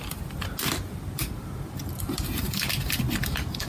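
Scattered light clicks and taps from small objects being handled, with two louder clicks about a second and a half and a second in and a quick run of them near the end.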